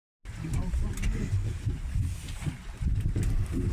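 Uneven low rumble of wind on the microphone and a boat at sea, with a few faint clicks; it starts about half a second in.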